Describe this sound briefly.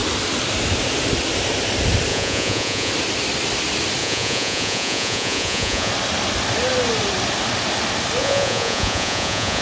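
Steady rush of a waterfall and stream, an even hiss with no break.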